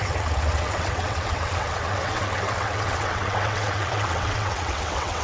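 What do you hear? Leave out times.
Shallow creek water rushing and splashing over rocks in a steady noisy wash with a strong low rumble underneath.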